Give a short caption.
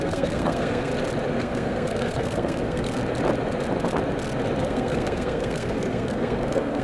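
Steady road and engine noise inside a moving car's cabin.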